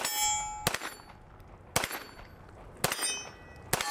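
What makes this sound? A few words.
pistol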